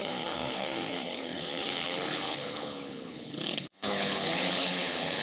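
Several small-engine racing motorcycles revving and passing, their engine notes rising and falling over one another. The sound drops out abruptly for a moment about two-thirds of the way through, then the engines resume.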